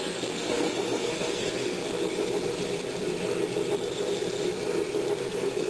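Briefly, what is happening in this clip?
N scale model train running on the layout's track: a steady mechanical whirring rattle of the locomotive's small motor gearing and wheels.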